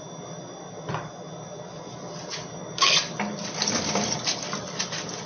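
Kitchen tap water running into a stainless steel sink, starting suddenly about two and a half seconds in, with a sponge held and squeezed under the stream so the water splashes unevenly.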